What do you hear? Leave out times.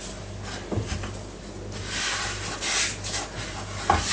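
A wooden rolling pin and hands working shortcrust dough on a floured wooden board.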